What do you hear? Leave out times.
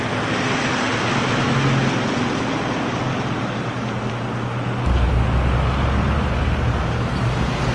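Street traffic.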